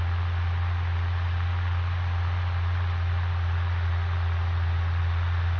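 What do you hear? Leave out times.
Fendt Favorit 818 tractor's six-cylinder diesel engine running steadily under load while pulling a Väderstad Rapid A600S seed drill, growing slightly louder as it comes closer.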